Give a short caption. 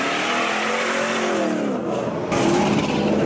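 G-body car's engine revving hard, its pitch climbing and falling again and again, with tyre squeal as the car swings sideways across the street.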